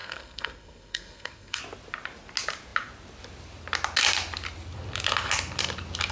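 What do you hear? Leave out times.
Kinder Joy egg being unwrapped by hand: the foil wrapper crinkles and tears in irregular bursts, with sharp clicks and snaps from the plastic egg.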